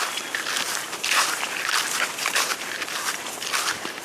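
Footsteps swishing through tall grass at a steady walking pace, two people walking one behind the other.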